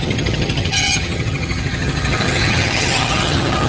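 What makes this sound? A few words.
vehicle horn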